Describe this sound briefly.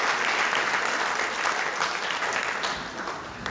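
Audience applauding in a concert hall.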